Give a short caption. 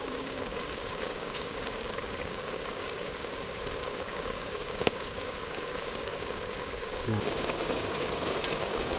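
A pot of meat and okra stew sizzling on the fire.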